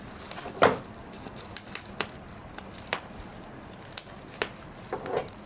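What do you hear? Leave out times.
Plastic bubble wrap crinkling and packing tape being picked at and peeled off it, heard as irregular sharp crackles and clicks, while a laptop cooling pad is unwrapped.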